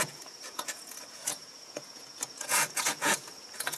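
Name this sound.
hand saw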